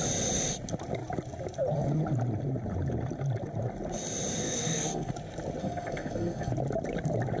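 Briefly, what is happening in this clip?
Scuba regulator breathing underwater.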